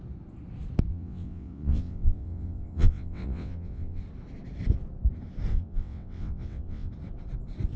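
Irregular sharp clicks and knocks, a dozen or so, over a low rumble, the loudest about two and a half seconds in.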